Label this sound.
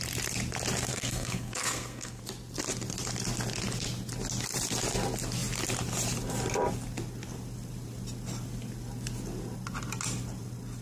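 plastic bag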